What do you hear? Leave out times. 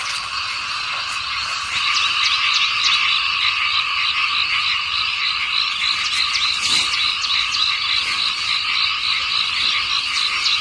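A steady outdoor chorus of many small animals calling, with fast pulsing at several high pitches.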